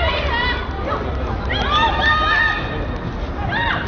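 Voices shouting and calling out across a football pitch during play, in three short spells, over a steady low rumble.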